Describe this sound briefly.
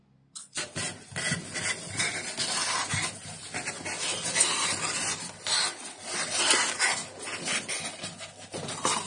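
Hands bending and fitting thin XPS foam (Depron) sheets, the foam rubbing and crackling against itself in irregular bursts.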